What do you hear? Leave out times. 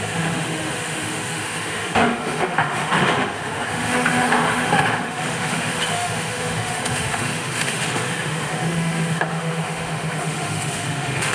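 Heavy diesel machinery running steadily at a truck-loading site.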